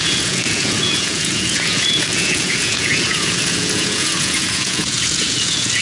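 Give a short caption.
Beef steaks sizzling on a hot granite stone slab over a wood fire: a steady hiss with scattered small crackles.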